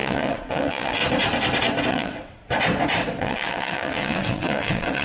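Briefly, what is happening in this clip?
Sharp wood chisel scraping old paint off a hardwood door panel in rapid short strokes.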